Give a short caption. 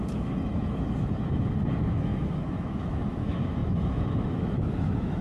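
Low, steady rumble of a large container ship's engines as the ship passes close, with a faint steady whine above it and wind buffeting the microphone.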